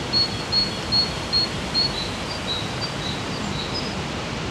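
A bird calling, a run of short high notes about three a second, loudest in the first two seconds and then fainter, over a steady outdoor background hiss.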